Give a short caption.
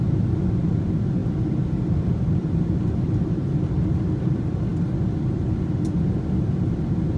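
Cabin noise on board a Boeing 777-200ER in the climb: a steady, deep rush of jet engines and airflow, with a faint even hum riding on top.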